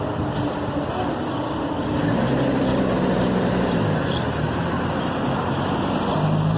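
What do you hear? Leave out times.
Cars pulling away and driving over a railroad crossing.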